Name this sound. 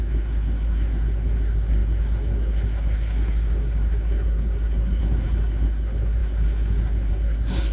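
marker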